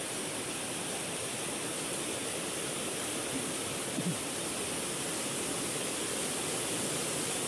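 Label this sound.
rain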